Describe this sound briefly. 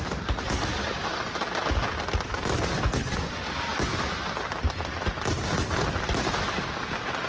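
Fireworks display: a rapid, unbroken barrage of aerial shells bursting.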